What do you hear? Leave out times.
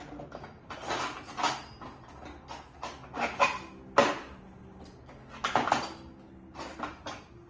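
Kitchen clatter: a cupboard door and dishes being handled, a run of irregular knocks and clinks.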